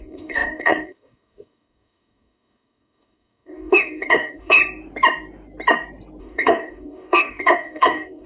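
Falcon calling at the nest box: two quick sharp calls, then after a pause a run of about ten sharp, evenly spaced calls, roughly two a second.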